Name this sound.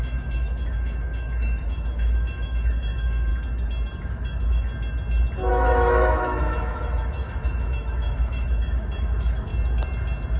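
train horn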